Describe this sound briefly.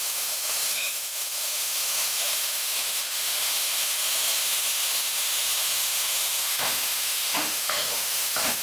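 Chicken and carrots sizzling in hot oil in a wok, a steady frying hiss.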